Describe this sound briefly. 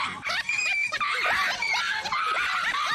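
Frightened dog yelping and screaming in panic, high-pitched wavering cries one after another, as it flees from a toy tiger.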